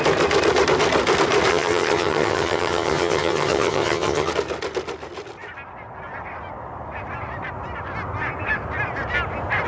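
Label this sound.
clatter, birds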